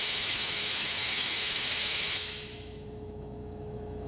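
Compressed-air venturi coolant vacuum tester hissing loudly as it pulls vacuum on the engine's cooling system. It is shut off about two seconds in, the hiss dying away quickly, so the sealed system can be checked for holding vacuum.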